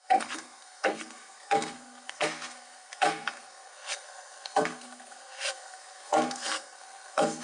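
A hewing axe chopping down along the side of a peeled log, hewing it by hand. About a dozen sharp strikes come at a steady pace, roughly three every two seconds. Each strike is followed by a brief hollow ring from the wood.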